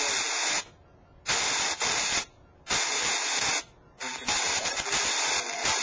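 SONO X10 Spirit Box Pro app on a smartphone sweeping through radio frequencies and playing hissing static in four choppy bursts. The first three bursts last about a second each and the last about two seconds, with quieter gaps between them.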